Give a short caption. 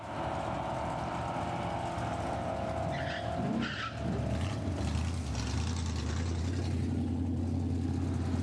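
1968 Plymouth Valiant drag car doing a burnout: the engine revs up and down while the rear tyres spin and squeal on the wet pavement.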